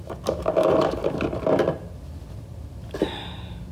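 Plastic toy figures and toy trees clicking and rattling against each other and the plastic bin as they are handled and pulled out. The clatter lasts about two seconds and then stops, with one faint click near the end.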